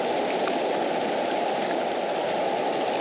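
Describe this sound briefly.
Fast, shallow river rushing over rocks and riffles: a steady, even rush of water.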